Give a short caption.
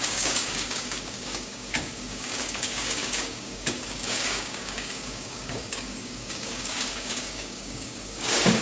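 Saucepan of water boiling hard with a block of instant noodles in it: steady bubbling with irregular pops and crackles, over the hiss of the gas burner.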